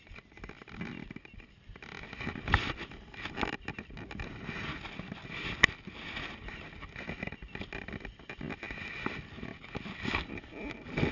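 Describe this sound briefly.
Irregular scuffing, rustling and knocking of clothing and handling against a chest-mounted camera as the wearer moves about on foot over gravel, with no engine running.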